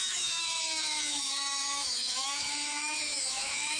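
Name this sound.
rotary tool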